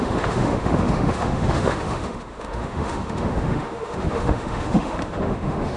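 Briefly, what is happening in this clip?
Wind buffeting the camera's microphone on a mountain bike ride over a dirt singletrack, with tyre rumble and the rattle and knocks of the bike over bumps, and a faint steady whine throughout.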